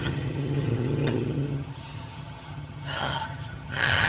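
A woman's quiet, muffled laughter behind her hand, then a short gasping breath about three seconds in.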